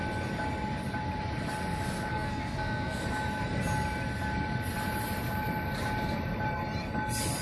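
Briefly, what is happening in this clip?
Freight train of covered hopper wagons rolling past.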